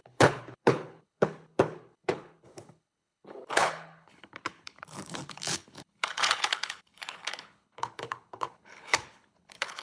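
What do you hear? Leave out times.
Plastic bag and snack packaging crinkling and tearing open, with candy tipped from the packets into the compartments of a clear plastic divided snack tray.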